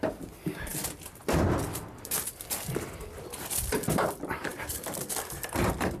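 A van's rear barn doors being slammed shut one after the other. The first door shuts with a heavy thud about one and a half seconds in, and the second shuts near the end with a few more thuds.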